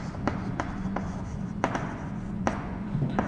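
Chalk writing a word on a green chalkboard: a string of irregular sharp taps and short scratches as each stroke of the chalk hits and drags on the board.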